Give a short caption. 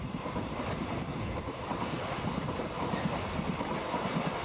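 Container wagons of a freight train rolling past: steady wheel-on-rail noise with a clickety-clack over the rail joints and a few sharp clicks.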